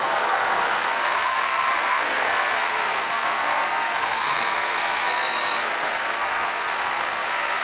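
Arena crowd applauding steadily, with a high wavering whistle rising above the clapping about four and a half seconds in.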